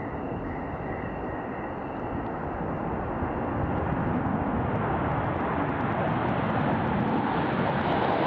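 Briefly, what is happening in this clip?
Panavia Tornado's twin RB199 turbofans at take-off power, a loud steady jet noise as the aircraft accelerates down the runway.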